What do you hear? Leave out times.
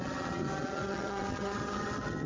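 Inside the cabin, the 2006 Mini Cooper S JCW's supercharged 1.6-litre four-cylinder runs hard on track.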